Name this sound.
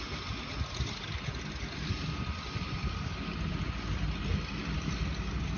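seaplane engine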